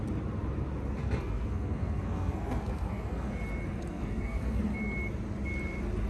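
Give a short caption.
Forklift engine running as it drives slowly with a load on its forks.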